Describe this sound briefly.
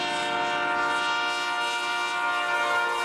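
Air horn of an approaching CP freight locomotive, a GE AC4400CW, sounding for a road crossing.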